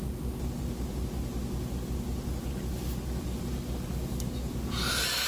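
Car engine idling, a steady low pulsing hum heard inside the cabin, with a loud breathy sigh near the end.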